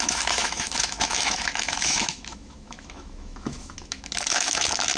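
Foil blind-box bag crinkling and rustling as it is pulled from its cardboard box and handled, in two busy stretches with a quieter pause of about two seconds between them.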